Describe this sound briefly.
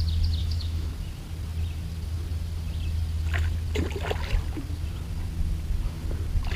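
A hooked bass splashing and thrashing at the water's surface several times, in sharp bursts, over a steady low hum from the boat.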